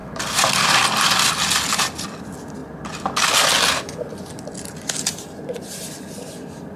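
Paper slips rustling and clattering as a hand rummages through a plastic drawer full of them, then a second burst of rustling as a slip is drawn out and the plastic drawer is pushed shut. A few sharp clicks and soft crinkles follow as the folded slip is opened.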